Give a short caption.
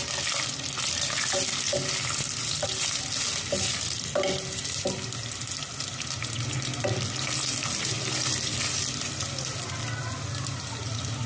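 Sliced onions sizzling as they fry in oil in a metal pot while being browned, stirred with a wooden spatula that knocks against the pot now and then.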